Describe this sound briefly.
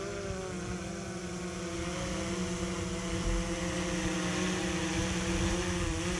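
DJI Mavic Pro quadcopter hovering close overhead, its propellers giving a steady multi-toned buzz.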